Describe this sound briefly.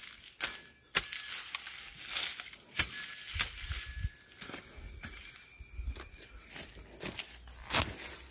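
Dry grass and dead weed stalks crackling and tearing as they are pulled up and gathered by hand, in irregular rustling bursts.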